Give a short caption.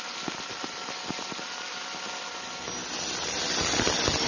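Electric angle grinder with a cutting disc running with a steady, slightly wavering whine.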